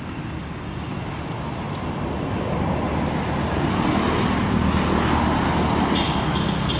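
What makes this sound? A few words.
vehicle engine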